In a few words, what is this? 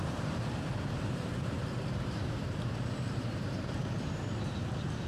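traffic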